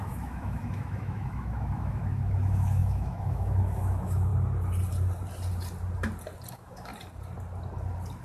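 A low motor rumble that swells after a couple of seconds and fades away about six and a half seconds in.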